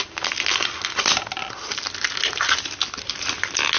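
Thin clear plastic wrap crinkling and crackling as fingers peel it off a small paperback photo booklet. The wrap gives scattered small crackles, with one sharper crackle about a second in.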